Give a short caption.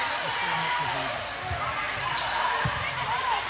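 Indoor volleyball play in a large, echoing gym: the ball being struck and bouncing, sneakers squeaking on the sport court, and players and spectators calling out and chattering.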